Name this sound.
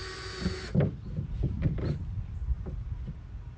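drill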